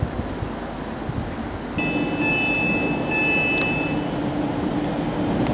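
Wind and rain noise, then from about two seconds in an approaching locomotive with a steady low hum and a high whistling tone for a couple of seconds; its horn starts to sound right at the end.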